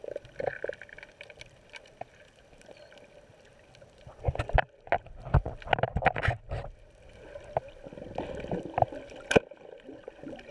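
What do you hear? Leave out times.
Muffled underwater sound picked up by a GoPro camera: water sloshing and gurgling around the camera.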